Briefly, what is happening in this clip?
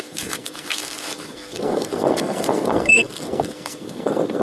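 Digging a plug of turf and soil with a hand digging tool: a string of small cutting clicks.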